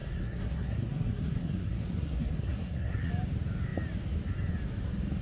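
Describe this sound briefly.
Evening outdoor ambience: insects trilling steadily in a high pulsing chorus.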